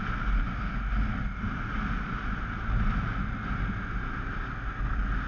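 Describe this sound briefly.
Honda Africa Twin XRV750's V-twin engine running under way at steady road speed, heard from a camera mounted on the bike, with wind rushing over the microphone.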